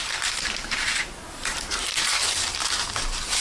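Clear plastic shaker bag crinkling and crackling in the hands as a paper backing card is worked into it, in irregular crackles with a quieter spell about halfway through.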